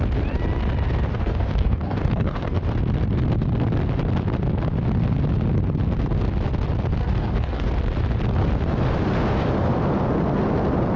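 Freefall wind rushing over and buffeting the camera microphone in a tandem skydive: a steady, dense rush strongest at the low end, fading out in the last moment.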